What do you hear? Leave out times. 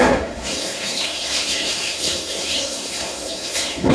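Water running.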